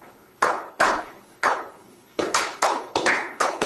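A slow clap by a small group: single sharp hand claps spaced out at first, then from about halfway through more hands join and the clapping quickens into a denser, overlapping patter.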